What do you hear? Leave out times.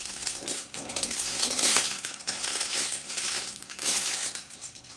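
Clear plastic packaging crinkling and rustling as it is handled and pulled open, in long stretches with a few short pauses.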